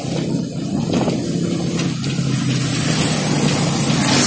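Motor vehicle engine running steadily, with a rush of road and wind noise over it.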